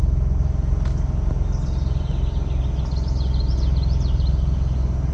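Ford Bronco's engine idling steadily, heard from the open-topped cabin, with a single click about half a second in. Birds chirp faintly from about one and a half seconds in.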